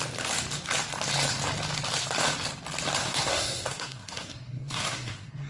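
Plastic bag of Tikit corn chips crinkling as it is handled and pulled open: a run of irregular crackly rustles with a couple of brief lulls near the end.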